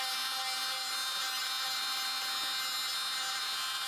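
Electric manicure drill with a diamond bit running steadily at about 15,000 rpm, its bit grinding the natural nail and lifting the cuticle.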